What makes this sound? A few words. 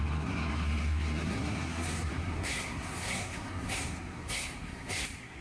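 tyre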